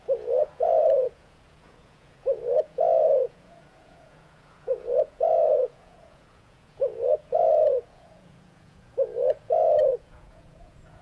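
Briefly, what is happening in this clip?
Spotted dove (tekukur) cooing.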